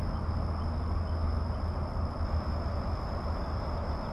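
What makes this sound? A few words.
vehicle engine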